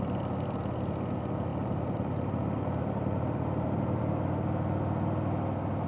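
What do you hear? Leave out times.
Harley-Davidson V-twin engine running steadily at cruising speed under the rider, with wind and road rush on the helmet-mounted microphone.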